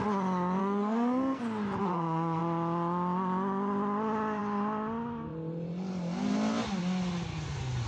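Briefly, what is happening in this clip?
Rally car engines revving hard.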